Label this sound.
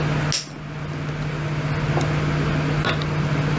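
spoon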